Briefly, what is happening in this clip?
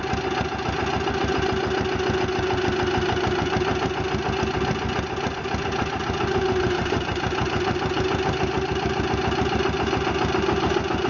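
Petter PAZ1 single-cylinder diesel engine, 1.5 hp and governed at 1500 rpm, running steadily with a rapid, even beat while it drives the front-loader hydraulics raising the bucket.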